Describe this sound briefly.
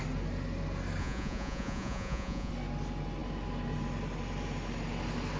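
JCB 3DX backhoe loader's diesel engine running and working as the backhoe arm digs and lifts a bucket of mud.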